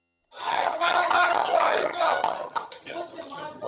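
Silence for about half a second, then a crowd of voices talking and calling out over one another, with a few scattered claps.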